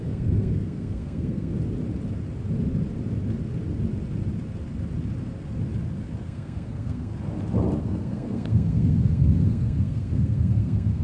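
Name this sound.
thunder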